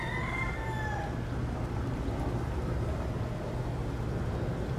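A rooster crows once, about a second long, over a steady low rumble.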